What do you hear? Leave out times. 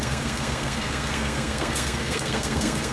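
Deep-frying oil sizzling and bubbling steadily around battered sakura shrimp kakiage fritters cooking in metal rings, over a steady low hum.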